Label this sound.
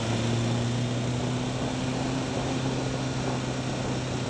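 motorcycle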